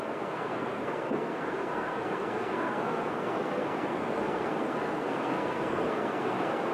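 Steady city street traffic noise, growing louder near the end as a car drives past close by, with a single brief knock about a second in.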